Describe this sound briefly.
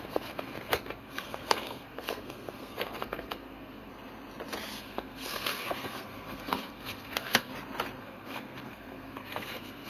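Paper and packaging rustling and crackling with many sharp, irregular crinkles as a parcel is handled and opened.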